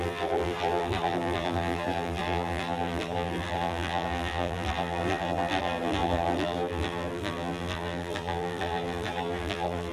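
Water-driven stone grist mill running and grinding corn: a steady grinding rumble with a quick, regular clicking from the wooden feed mechanism knocking as grain is fed from the hopper onto the turning millstone.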